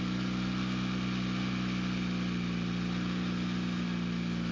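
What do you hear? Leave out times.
Off-road vehicle's engine running steadily while driving over sand. Its pitch climbs and eases off gently.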